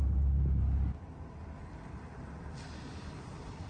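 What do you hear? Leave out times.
Street traffic.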